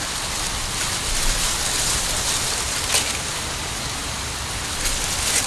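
Wind rustling the dry leaves and stalks of a mature corn field, swelling in gusts about a second in and again near the end, with a few brief crackles of leaves.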